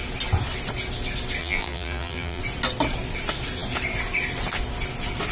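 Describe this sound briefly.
Hands firming potting soil in a black plastic grow bag.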